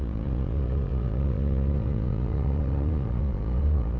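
Honda scooter's small engine running at a steady speed while being ridden, an even low hum that holds one pitch, with road noise.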